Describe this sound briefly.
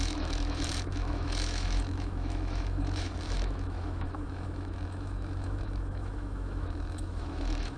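Four-wheel-drive vehicle crawling over a rough, off-track desert route, heard from inside the cab: a steady engine drone and low rumble, broken by frequent short rattles and scrapes as it bounces along.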